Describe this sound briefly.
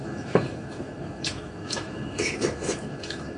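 Close-up eating sounds of a person chewing soft, saucy braised pork (lechon paksiw): wet mouth smacks and a few sharp clicks, spaced irregularly.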